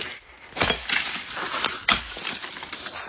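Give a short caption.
Dry sticks snapping: about five sharp cracks at uneven intervals, with light rustling in between.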